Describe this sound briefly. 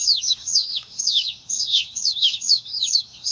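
A brood of newly hatched chicks peeping without a break, many quick downward-sliding peeps overlapping.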